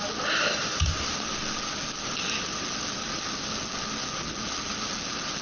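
Steady hiss of background noise, strongest in the upper range, with a short low thump about half a second in.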